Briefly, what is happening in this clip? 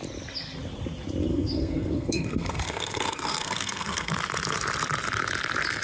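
Hot water poured from a small metal camping kettle into a ceramic mug of instant coffee powder.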